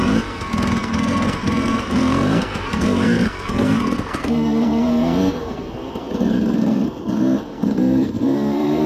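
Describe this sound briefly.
Dirt bike engine being ridden, revving up and falling back again and again.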